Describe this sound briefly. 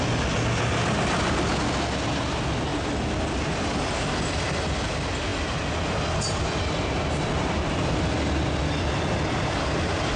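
Autorack freight cars of a CSX train rolling past, their steel wheels running steadily on the rails.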